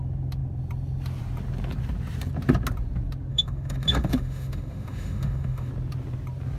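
Kia K5 idling, heard from inside the cabin as a steady low hum, with the hazard flasher relay ticking about three times a second. A few louder clicks and knocks come around the middle.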